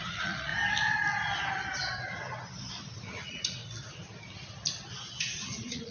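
A rooster crowing: one long drawn-out call that fades out about two seconds in, with scattered light clicks.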